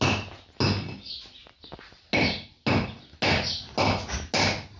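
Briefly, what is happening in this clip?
Repeated hammer blows on the top of a concrete-block wall.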